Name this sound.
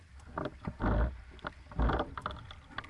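water on hull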